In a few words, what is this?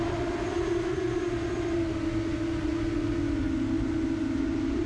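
drone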